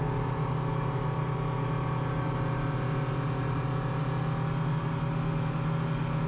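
Boat engine running steadily at constant speed, a loud even drone with a hiss of wind and water over it.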